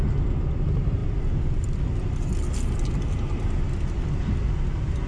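Car driving on a rough dirt road, heard from inside the cabin: a steady low rumble of engine and tyres, with a couple of brief light rattles near the middle.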